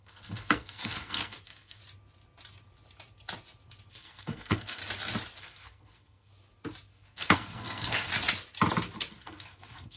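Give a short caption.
Large kitchen knife cutting set chocolate-topped peanut slices on baking paper.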